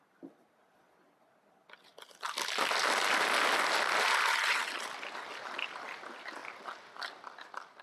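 An audience claps. The clapping starts abruptly about two seconds in, is loudest for about two seconds, then thins out into scattered claps that stop shortly before the end.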